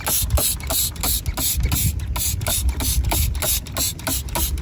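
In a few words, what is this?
sponge scrubbing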